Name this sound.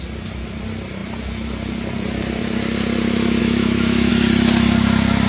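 vehicle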